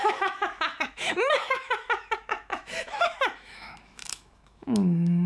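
A woman laughing hard in a long string of rapid bursts. Near the end she starts a held, sliding 'oooo' with pursed lips, dipping then rising in pitch: a mock ghostly moan introducing a haunted-house pin.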